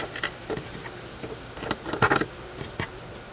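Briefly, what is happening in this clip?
Scattered light clicks and taps of small metal spacers and ball bearings being handled, slid onto bolts and set against the plastic drive-unit part, at irregular intervals.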